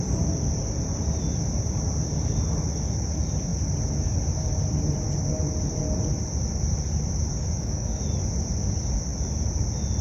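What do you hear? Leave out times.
Steady, high-pitched chorus of insects trilling without a break, over a low background rumble.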